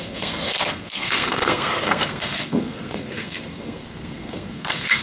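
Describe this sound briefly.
Glossy catalogue paper and a small stack of glossy cards handled by hand: crinkling and rustling with many irregular sharp crackles and taps.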